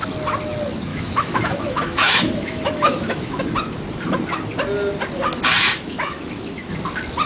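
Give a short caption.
Buffy laughingthrush calling.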